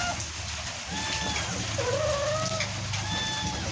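Kitten mewing repeatedly, thin high calls about once a second, calling for its mother because it wants to get down from a low roof.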